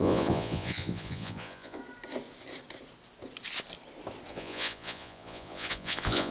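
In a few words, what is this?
pliers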